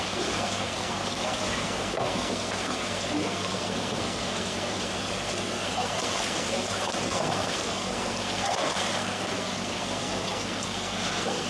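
Pond water trickling and splashing as koi are handled, over a steady low hum. Sharper splashes come about two seconds in and again about eight and a half seconds in, with a run of smaller ones just before the second.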